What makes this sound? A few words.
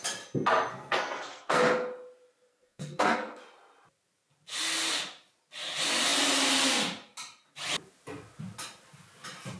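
power drill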